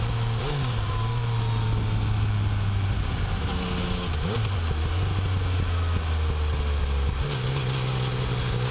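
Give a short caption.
Yamaha Tracer 900's three-cylinder engine heard on board while riding, its note rising under acceleration and falling repeatedly, with quick pitch drops at gear changes and when the throttle is closed. A steady rush of wind and road noise runs underneath.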